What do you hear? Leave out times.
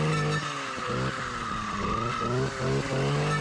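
Stihl two-stroke clearing saw engine running, revving up and falling back over and over as the throttle is worked.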